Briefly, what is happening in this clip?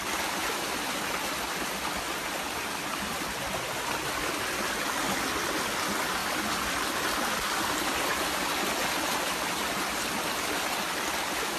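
Shallow rocky stream flowing and trickling over stones, a steady babble of running water.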